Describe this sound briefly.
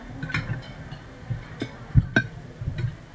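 Scattered clinks and taps of spoons and forks on plates and dishes at a meal.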